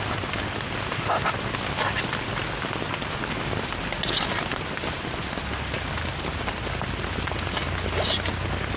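A knife clinking and tapping against a steel plate a few times as food on it is cut, the loudest clink near the end, over a steady high-pitched drone in the background.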